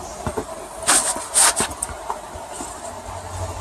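Mostly quiet, with two or three brief crunches of footsteps in snow a little after a second in.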